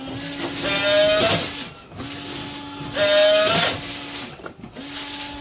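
Audi Avant's headlamp washer system cycling three times, each cycle about two seconds long and starting roughly every two and a half seconds. Each cycle is a steady pump whine with a higher rising tone and a hiss of water as the extended nozzles spray the headlamps. The system is working again.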